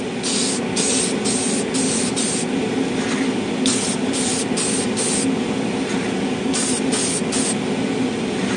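Spray paint hissing onto plastic model parts in short bursts: about a dozen quick sprays in three groups, over a steady low hum.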